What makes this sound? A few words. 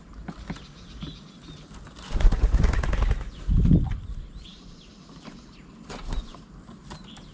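bird wings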